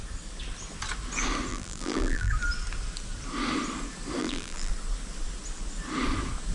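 A person breathing heavily close to the microphone, in huffing in-and-out pairs about every two and a half seconds. Faint bird chirps in the background.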